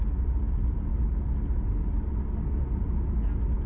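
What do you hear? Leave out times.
Cabin noise of a Boeing 737 MAX 8 taxiing slowly on its LEAP-1B engines at idle: a steady low rumble with a constant hum and whine.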